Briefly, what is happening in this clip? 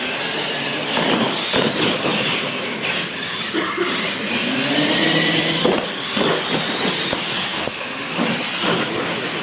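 Radio-controlled monster trucks racing: the high whine of their electric motors and gears, rising and falling as they speed up and slow, with scattered knocks.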